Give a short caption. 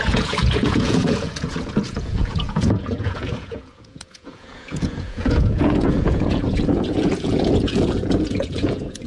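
Water spraying and splashing into a bass boat's livewell from its aerator, mixed with handling noise.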